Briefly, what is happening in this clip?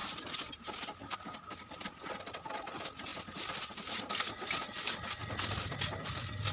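Pieces of coconut-shell charcoal clinking and scraping as they are scooped by a gloved hand into thin plastic bags, with the bags crinkling: a continuous run of small clicks and rustles.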